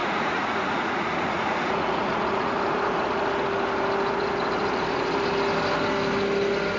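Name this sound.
military vehicle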